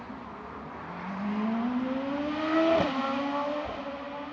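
Race car accelerating up a hillclimb course. Its engine note rises steadily, then drops sharply about three seconds in, where it is loudest, as it shifts up, and it fades afterwards.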